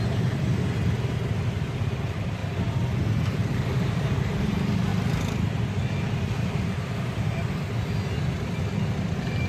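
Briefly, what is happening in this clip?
Steady low rumble of street traffic, with hot oil sizzling as battered durian fritters deep-fry in a pan.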